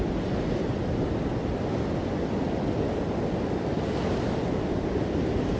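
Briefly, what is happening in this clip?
Sea waves breaking and washing on a rocky shore: a steady low rush of surf that swells gently now and then, with wind buffeting the microphone.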